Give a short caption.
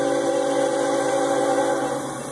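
Air horn of an approaching Union Pacific diesel locomotive sounding a chord of several notes.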